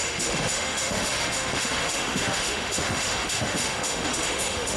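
Bilevel passenger coaches rolling past: a steady rumble of steel wheels on rail, with a quick, uneven run of clicks and clacks as the wheels cross rail joints.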